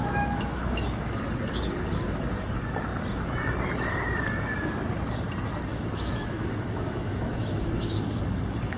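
Outdoor town ambience: a steady low rumble with short high bird chirps repeating every second or so, a brief steady pitched tone right at the start, and a short pitched call about three and a half seconds in.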